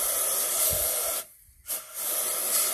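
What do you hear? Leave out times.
Aerosol freeze spray hissing from a can through a dosing nozzle onto a motorcycle steering-head bearing race, chilling it so it drops out of the heated frame. Two long bursts.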